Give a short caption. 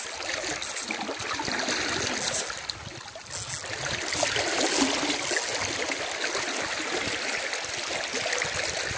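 River current flowing and rippling, a steady rushing hiss of moving water.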